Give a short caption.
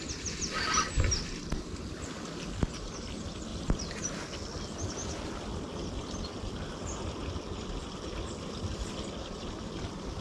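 Spinning rod and reel during a lure retrieve.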